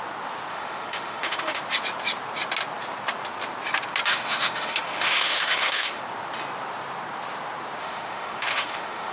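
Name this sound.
camping gear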